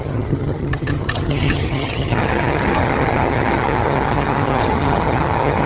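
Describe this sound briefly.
Wind buffeting the microphone of a moving bicycle.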